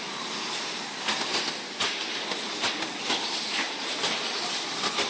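Radio-controlled short course trucks racing on a dirt track: a steady hiss of motors and tyres, broken by irregular sharp clacks.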